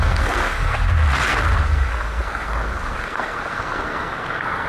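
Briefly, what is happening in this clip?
Small waves lapping on a sandy shore in a steady wash.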